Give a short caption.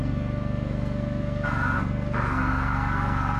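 An engine running steadily as the lift raises the housing.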